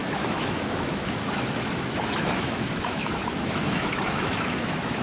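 Steady wash of shallow seawater and surf with wind on the microphone, and light sloshing of legs wading through the water.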